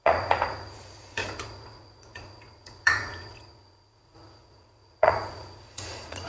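A metal ladle pouring fresh liquid pig's blood into small ceramic bowls: a series of short, sharp splashes and light clinks of the ladle against the bowls, each dying away quickly.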